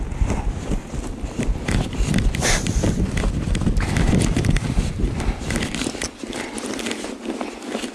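Footsteps crunching in snow, irregular crackling steps. A low rumble on the microphone underlies them and drops away about six seconds in.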